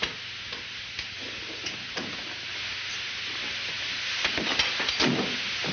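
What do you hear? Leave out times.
Scattered light knocks and clatters as a bundle of long pipes is carried along and bumped, with footsteps, over the steady hiss of an old film soundtrack.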